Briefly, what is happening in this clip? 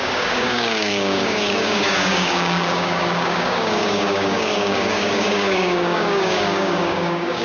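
A TCR touring car's turbocharged four-cylinder engine passing at speed. Its note rises and drops in pitch several times as it goes by.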